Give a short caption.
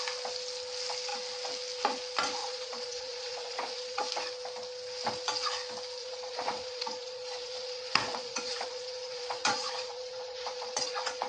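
Slotted steel spoon stirring and scraping chopped ridge gourd in a stainless steel pot, the pieces frying in oil with a continuous sizzle. Irregular metal clinks and scrapes of the spoon against the pot, over a steady hum.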